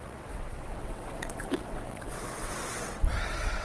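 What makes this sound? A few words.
breathing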